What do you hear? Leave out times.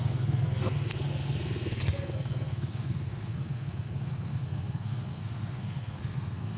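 Steady outdoor background: a low rumble like distant engine traffic.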